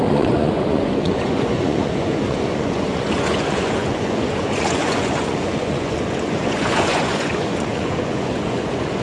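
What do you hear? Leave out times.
Choppy, fast-flowing river water rushing and lapping along a rocky bank, a steady wash of noise, with wind rumbling on the microphone.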